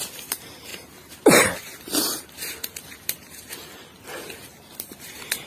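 Footsteps crunching and rustling through dry leaf litter and twigs on a forest floor, in an uneven rhythm of steps. One much louder crunch comes about one and a half seconds in.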